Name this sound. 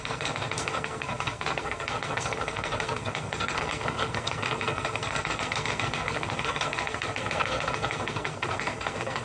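spinning wheel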